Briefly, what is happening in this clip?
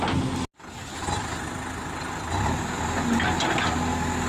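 The diesel engine of a JCB 3DX backhoe loader running under load while the backhoe digs soil, its pitch climbing in steps as it revs to work the hydraulics. After an abrupt change it settles into a deep steady drone, broken by several sharp metallic clanks from the bucket and arm.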